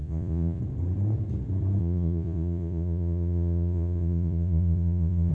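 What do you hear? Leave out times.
2JZ straight-six in a Mitsubishi Starion, exhausting through a 4-inch Vibrant Performance muffler.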